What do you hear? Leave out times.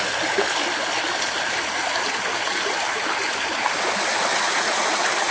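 Water cascading over a low rock ledge into a shallow, stony stream: a steady rushing and splashing.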